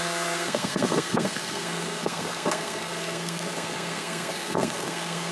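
Small clicks and taps of plastic wiring connectors and cables being handled while the laser module's lead is plugged into the Anycubic Mega Pro 3D printer's wiring. Underneath is a steady low hum, part of which stops about half a second in.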